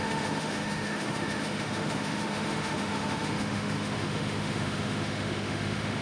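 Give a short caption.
Tractor engine running steadily under load while driving a Hesston round baler along a hay windrow.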